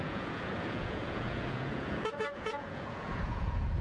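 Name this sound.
truck horn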